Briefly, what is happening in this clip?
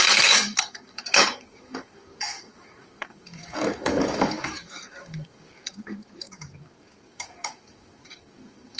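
Plastic parts and tiny screws of a toy train being handled on a tabletop during disassembly: scattered light clicks and taps.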